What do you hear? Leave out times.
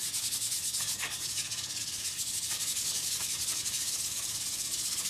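Sandpaper rubbed by hand back and forth over the rusty metal tubes of a car roll cage, a steady scratchy rasp taking surface rust off down to bare metal.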